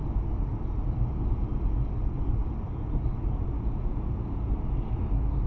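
Steady rumble of a car driving, heard inside the cabin: low tyre and engine noise with no changes.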